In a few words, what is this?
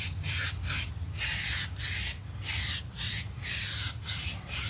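spray paint can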